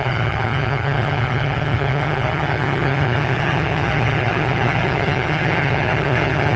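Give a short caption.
ČD class 750.7 'Brejlovec' diesel locomotive, rebuilt with a Caterpillar 3512 engine, pulling away with a passenger train. The engine works hard under load and grows steadily louder as the locomotive approaches.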